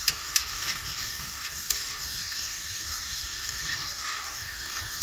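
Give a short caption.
Chopped chicken breast frying in butter in a hot cast iron pan, with a steady sizzle.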